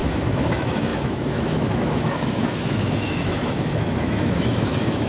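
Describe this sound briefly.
Double-stack intermodal freight train's well cars rolling past close by: a steady, loud rumble and clatter of steel wheels on rail, with faint high wheel squeals coming and going.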